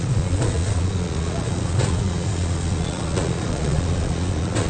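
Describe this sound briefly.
JCB backhoe loader's diesel engine running steadily, a low even hum, with a few faint knocks.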